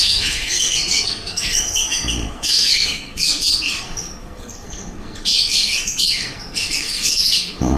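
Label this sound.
bird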